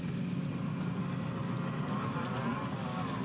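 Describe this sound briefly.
Excavator's diesel engine running steadily under hydraulic load, heard from inside the cab.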